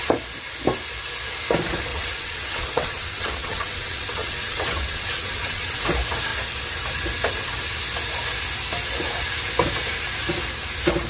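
Chopped onion and bell peppers sizzling steadily in hot oil in a stainless steel pan, with a wooden spoon scraping and now and then tapping against the pan as they are stirred.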